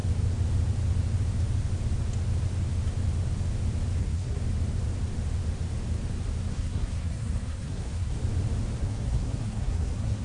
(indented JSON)
{
  "title": "Old airport, Taavi Tulev, Summernight",
  "latitude": "59.53",
  "longitude": "26.29",
  "altitude": "43",
  "timezone": "Europe/Berlin"
}